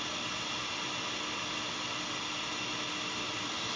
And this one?
Sound effects > Other mechanisms, engines, machines
A blender with a mechanical noise, vibrations, and buzzing, its blades spinning rapidly powered by the motor.